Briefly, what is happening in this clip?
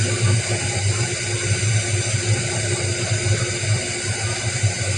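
Steady hiss of an aluminium pot of rice boiling on a gas burner.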